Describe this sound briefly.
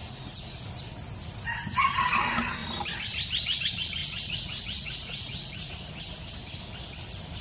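Wild birds calling over a steady high-pitched insect drone.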